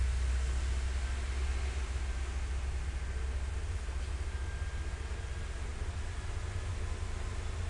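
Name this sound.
bus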